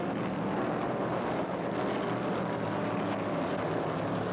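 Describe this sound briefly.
NASCAR stock cars' V8 engines running at full racing speed: a steady, unbroken engine drone.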